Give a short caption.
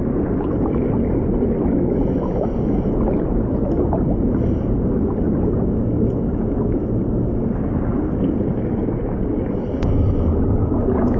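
Underwater ambience.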